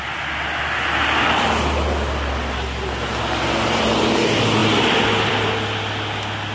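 Motor vehicles passing on a road close by, a low engine hum with tyre noise that swells twice, about one to two seconds in and again around four to five seconds in, then fades.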